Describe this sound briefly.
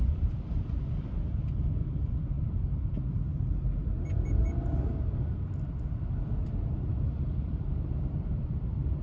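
Road noise heard from inside a moving car: the tyres on wet pavement and the engine make a steady low rumble.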